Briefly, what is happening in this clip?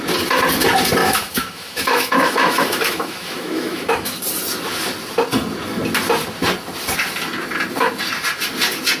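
Firewood being loaded into a wood-burning sauna stove: irregular clunks and clatters of logs knocking against the metal firebox and each other.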